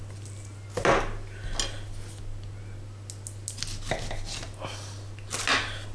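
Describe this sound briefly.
A knife cutting a lemon in half on a wooden cutting board.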